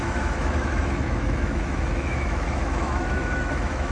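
A forklift's engine running steadily at low revs.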